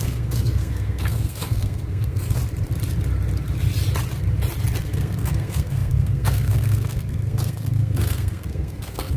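Thin clear plastic packets crinkling and rustling in irregular crackles as small dolls sealed in them are picked up and laid out on a table, over a steady low hum.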